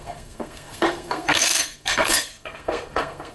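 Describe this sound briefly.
Spanners and small metal parts clinking and knocking against a workbench as they are handled and set down.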